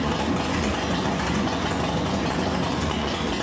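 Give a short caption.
A few light clicks and knocks of handling.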